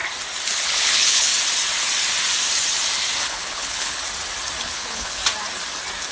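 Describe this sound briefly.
Hot oil sizzling and hissing in a large iron wok as food is tipped in and stirred, swelling and fading in several long surges, with a few light metal clinks of the ladle against the bowl and wok.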